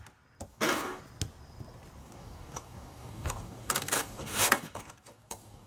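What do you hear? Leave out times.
Irregular wooden knocks and thumps from a homemade bungee-powered wooden catapult being handled.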